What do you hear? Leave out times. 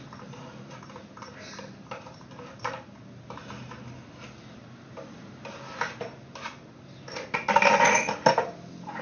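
Putty knife scraping and tapping on a plywood cabinet door while glue is spread over the panel: a run of short clicks and scrapes.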